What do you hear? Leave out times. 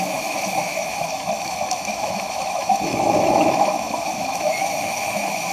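A scuba diver's regulator exhaust heard underwater.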